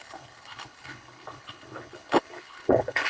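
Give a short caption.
Handling of a Nook HD tablet in its folio case as it is moved and set down.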